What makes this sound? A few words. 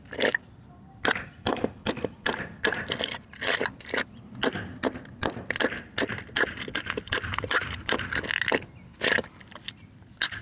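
hammer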